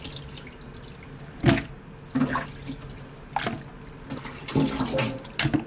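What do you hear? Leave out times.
Tap water running and splashing as chopped chicken pieces are washed by hand in a sink.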